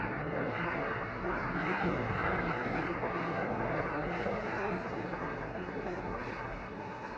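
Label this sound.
jet engine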